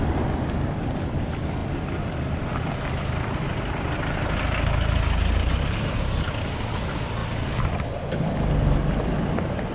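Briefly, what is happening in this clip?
Wind buffeting the microphone with a steady low rumble while riding.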